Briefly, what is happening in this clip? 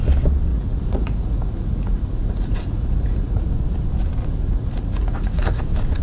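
Origami paper being folded and creased by hand, with scattered crinkles and small ticks of paper against paper and the tabletop, over a steady low hum.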